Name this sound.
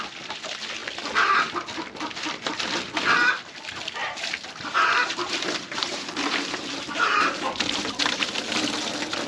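chicken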